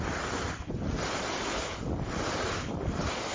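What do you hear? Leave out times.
Skis carving turns on groomed snow.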